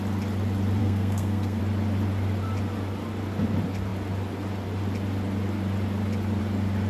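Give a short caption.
Rasam simmering over a low flame in a clay pot: a steady bubbling hiss of liquid at the boil, with a steady low hum underneath.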